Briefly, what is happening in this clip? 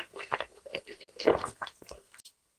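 A person biting and chewing a whole Korean blood sausage (tongsundae) coated in spicy stir-fry sauce: runs of wet mouth clicks and chewing with a few brief pauses.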